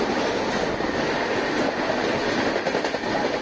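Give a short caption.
Electric multiple-unit local train running, heard from inside a general passenger coach.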